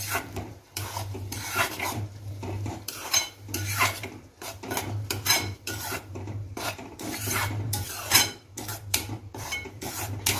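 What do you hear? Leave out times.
Steel spoon stirring and scraping a thick onion and tomato masala paste around a pan while it is sautéed, in a quick, irregular run of scrapes against the pan.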